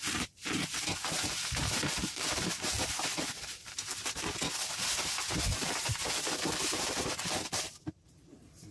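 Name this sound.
bubble wrap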